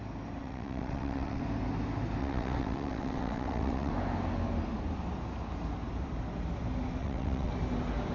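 Heavy diesel engine running steadily: an even low drone with a held hum, a little louder from about half a second in.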